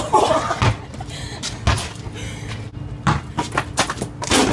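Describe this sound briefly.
A basketball bouncing on hard ground during a backyard game, making several sharp, unevenly spaced thuds.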